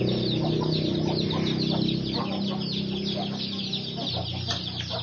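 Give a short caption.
Chickens clucking in a farmyard, over a constant high chirping and a low steady hum.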